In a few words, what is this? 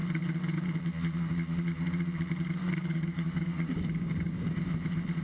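tricopter motors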